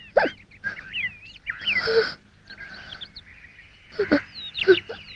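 Birds chirping in quick rising and falling calls, with a few short low sounds mixed in and a thin steady high tone through the last few seconds.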